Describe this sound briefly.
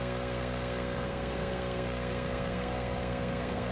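Motorcycle engine running while riding.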